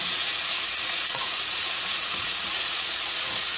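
Ground bison sizzling steadily as it browns in olive oil in a non-stick frying pan, stirred with chopsticks.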